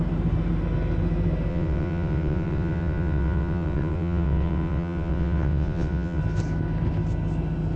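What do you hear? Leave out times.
Flatbed tow truck's engine running its bed hydraulics with a steady hum while the carried truck is set down.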